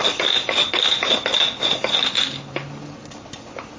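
Hand-twisted acrylic pepper mill grinding black peppercorns: a fast run of gritty clicks that stops about two and a half seconds in.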